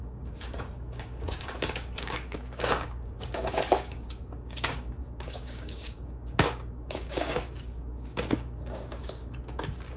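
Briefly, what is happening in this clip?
A cat rummaging through a nylon duffel bag full of packets: irregular rustling and crinkling of plastic and foil packaging, broken by sharp clicks as items shift and knock together.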